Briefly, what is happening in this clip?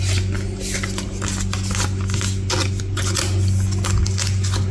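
Magic: The Gathering trading cards being handled and sorted by hand: scattered light clicks and rustles as cards slide against each other and are set down on a playmat, over a steady low hum.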